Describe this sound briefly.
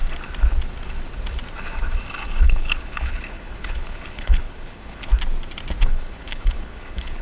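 Footsteps on loose rocky, gravelly ground while walking uphill, heard through a body-worn action camera.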